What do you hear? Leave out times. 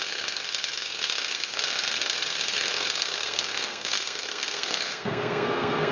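MIG welder arc crackling and hissing as steel filler plates are welded to a propeller shaft tube, in long runs.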